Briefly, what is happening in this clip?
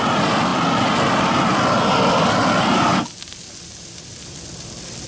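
A 400,000 BTU propane GrillGun torch blasts a steady, loud roaring jet of flame onto thick bone-in ribeye steaks.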